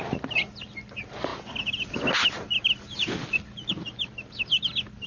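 Young chicks, two to three weeks old, peeping: many short high cheeps in quick runs. There is a louder rustle about two seconds in.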